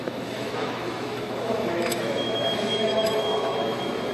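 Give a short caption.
A few faint metal clicks from hands working the spindle nut on a truck wheel hub, over steady workshop background noise.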